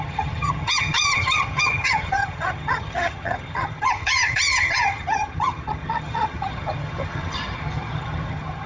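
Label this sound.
dog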